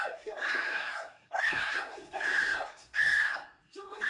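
A person screaming loudly in a string of about five short yells, each about half a second long.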